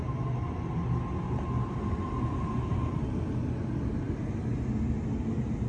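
Sydney Trains Waratah double-deck electric train rolling along the platform, a steady low rumble of wheels and running gear with a thin high whine that fades out about three seconds in.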